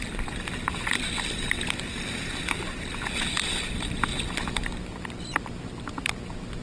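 Water dripping from a kayak paddle and splashing and slapping against the kayak's hull on the open sea, heard as scattered sharp ticks over a steady wash of water and wind.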